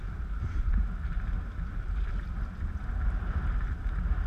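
Steady rolling rumble of a dog-pulled rig's wheels on a rough path, with wind on the microphone.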